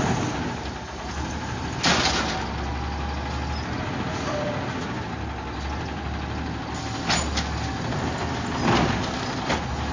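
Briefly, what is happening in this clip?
Natural-gas automated side-loader garbage truck running close by: it pulls up with hisses of its air brakes, and its hydraulic arm grabs, lifts and empties a wheeled trash cart. Sharp knocks and bangs from the cart and falling trash come several times over the engine.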